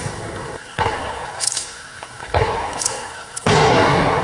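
Fireworks display: three sharp aerial shell bursts about a second apart, the third the loudest and followed by a long fading rumble, with faint crackling in between.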